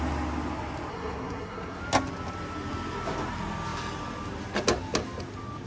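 Noodle vending machine: its low motor hum dies away in the first second. Then come sharp clicks and knocks as the hatch's clear flap is held open and a plastic bowl of udon is drawn out, the loudest near the end.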